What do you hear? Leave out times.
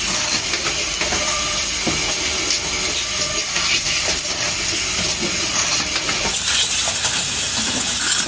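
Automated motor magnet-assembly machinery running: a steady hiss with many small clicks and clacks as pneumatic cylinders and grippers move the parts.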